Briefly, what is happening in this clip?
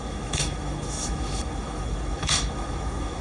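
Hands handling cheese slices and a tortilla on a plastic cutting board.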